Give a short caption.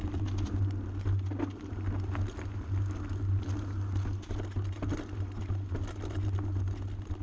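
Mountain bike rolling over a rocky gravel trail, heard from a handlebar-mounted camera: a steady low rumble of wind and vibration with constant small clicks and rattles from tyres and frame on the stones.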